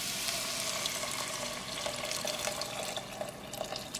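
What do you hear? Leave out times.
Rice and onion sizzling in oil in a ceramic pot while being stirred with a silicone spatula, a steady hiss with a few sharp ticks.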